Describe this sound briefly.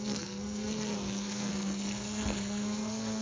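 Stihl FS 55 R two-stroke petrol strimmer running at high revs, its nylon line cutting grass and weeds.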